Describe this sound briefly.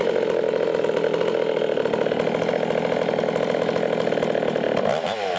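Modified Husqvarna 390XP 88 cc two-stroke chainsaw (pop-up piston, tightened squish band, advanced timing, unlimited coil, modded muffler, no porting) finishing a cut through a large log, its pitch wavering under load.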